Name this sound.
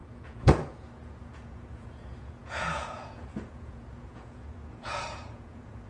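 thumps and breathing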